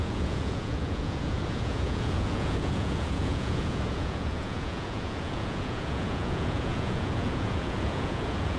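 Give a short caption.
Cheakamus River whitewater rushing through a narrow rock gorge: a loud, steady rush of water.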